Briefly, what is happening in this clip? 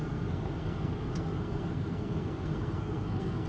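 Steady low roar of a Boeing 777-200's engines and airflow heard inside the passenger cabin in flight.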